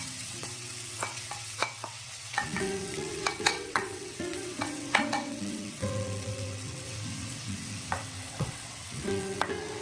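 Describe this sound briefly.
Diced onion dropping into hot olive oil in a nonstick frying pan and sizzling, while a wooden spoon scrapes the onion off a bowl with frequent light knocks against the bowl and pan.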